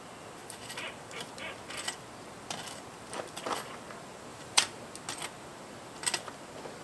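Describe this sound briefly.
Long steel tongs clinking and scraping against broken refractory crucible pieces and the slag crust on a firebrick mold.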